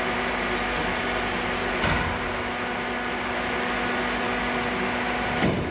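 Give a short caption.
Excavator's engine and hydraulics running steadily with a constant hum while its demolition crusher jaws bite into a concrete lintel.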